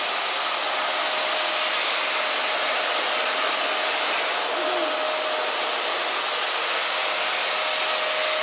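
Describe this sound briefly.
Dyson canister vacuum cleaner.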